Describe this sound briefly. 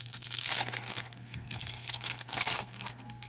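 Metallic foil wrapper of a 1996 Pinnacle baseball card pack crinkling and tearing as it is pulled open by hand, in a quick run of sharp crackles.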